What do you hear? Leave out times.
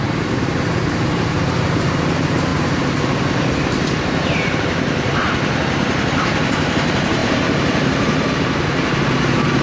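Steady low background rumble, with a few faint high chirps now and then.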